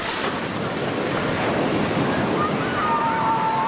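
Ocean surf breaking and washing up a beach, a steady rushing noise. Near the end a voice calls out briefly.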